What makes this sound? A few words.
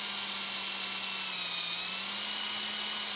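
power drill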